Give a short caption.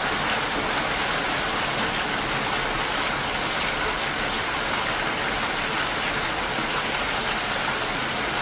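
Steady rain: a dense, even hiss of falling rain that holds at the same level throughout.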